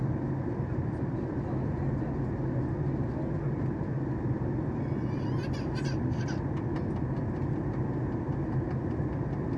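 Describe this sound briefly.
Airliner cabin noise in flight: a loud, steady rush of engine and air noise with a deep low hum.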